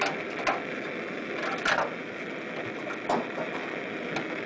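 Zinc sheet pieces being handled and pressed together by hand: a few light metallic clicks and knocks, the loudest about two seconds in, over steady background noise.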